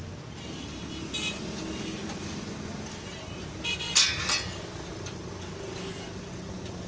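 Steady low rumble of street traffic, with a single sharp metallic clank about halfway through as the chrome motorcycle crash-guard bar is lifted and knocks.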